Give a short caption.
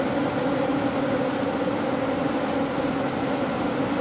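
Steady hum and rushing rumble inside a moving passenger train car, unchanging throughout.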